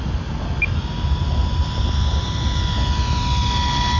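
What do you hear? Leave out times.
Electric motor and propeller of an E-flite PT-17 RC biplane whining as it flies overhead.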